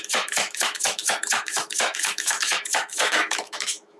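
A deck of oracle cards being shuffled by hand, the cards slapping together in a fast, even run of crisp clicks at about six a second.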